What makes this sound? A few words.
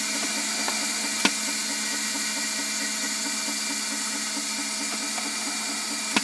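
stand mixer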